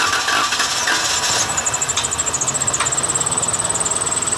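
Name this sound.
car engine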